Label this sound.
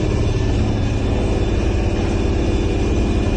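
subway train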